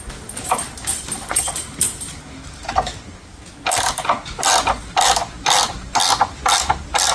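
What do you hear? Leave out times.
Ratcheting combination wrench tightening a nut on a bolt through hardwood boards.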